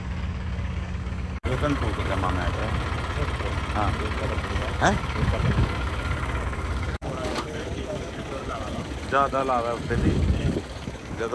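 Diesel engine running steadily at a low idle, with men's voices talking over it.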